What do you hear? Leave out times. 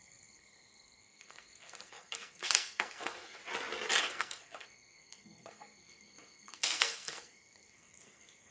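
Thin, crisp flatbread crunching and cracking as it is broken and chewed, in about a dozen sharp crackling bursts, some coming in quick runs, with quiet gaps between.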